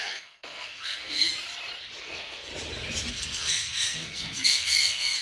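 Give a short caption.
Budgerigars chirping and chattering in short, high repeated notes.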